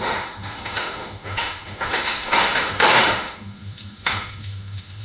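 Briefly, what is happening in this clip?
Chopped garlic sizzling in olive oil in a nonstick frying pan.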